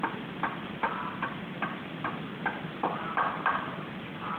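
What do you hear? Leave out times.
A cat meowing.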